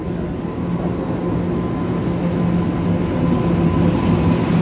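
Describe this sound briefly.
Express passenger train arriving and running past along the platform: the locomotive.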